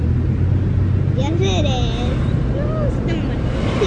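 Young children's voices, a few short utterances, over a steady low hum.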